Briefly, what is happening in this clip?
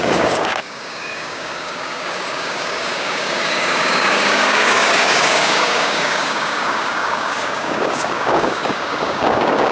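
Outdoor noise of wind on the microphone mixed with road traffic, in several clips cut together.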